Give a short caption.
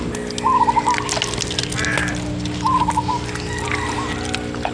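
Short, broken bird or fowl calls repeat several times over a steady low hum, with scattered soft knocks and clicks as lumps of wet clay are handled.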